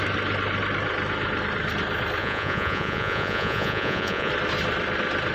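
Engine of a crash barrier installation machine running steadily.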